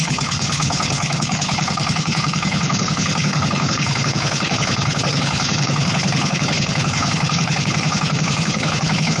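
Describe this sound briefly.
Peter 16 hp stationary diesel engine running steadily under load with a fast, even knocking beat, belt-driving a wood saw.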